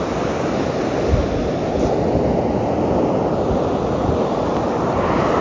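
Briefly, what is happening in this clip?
Surf washing up and over wet sand at the shoreline, a continuous rushing hiss that swells and fades as each wash comes in and drains back, with wind blowing on the microphone.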